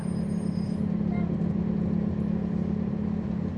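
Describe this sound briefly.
Cummins ISL9 straight-six diesel of a 2011 NABI 40-foot transit bus running under way, heard from the rear of the bus.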